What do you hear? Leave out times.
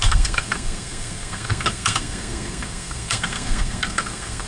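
Typing on a computer keyboard.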